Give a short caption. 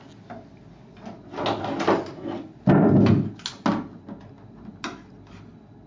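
Putty knife and utility knife scraping and prying at the plastic hole plugs over the roller adjustment screws in a patio door sash rail, with irregular sharp clicks and knocks of the tools against the frame.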